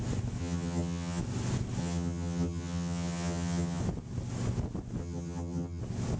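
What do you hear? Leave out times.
Tow boat's engine running steadily under way.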